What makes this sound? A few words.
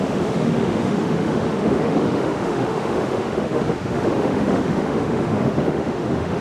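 wind noise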